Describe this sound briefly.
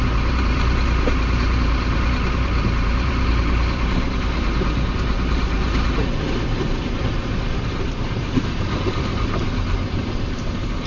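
Diesel engine of a Chenglong 375 truck running steadily, heard from inside the cab while driving slowly.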